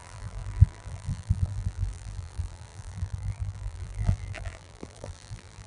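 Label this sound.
wind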